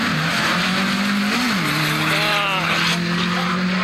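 Drag cars' engines running at the start line. One revs up and drops back about one and a half seconds in, then holds at steady revs, while a second engine rises and falls in pitch a little later.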